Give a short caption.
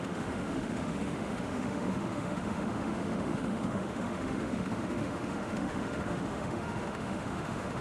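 A 7.5-inch gauge miniature railroad train rolling steadily along the track, its wheels making a continuous low rumble on the rails.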